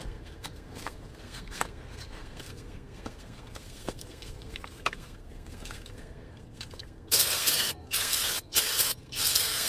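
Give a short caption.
Small metal wire brush scrubbing rust and dirt off the bare front wheel hub flange, cleaning the rotor mating surface before a new brake rotor goes on. The strokes come in quick runs.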